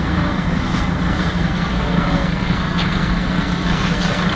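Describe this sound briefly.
Large vehicle's engine idling steadily, a constant low hum.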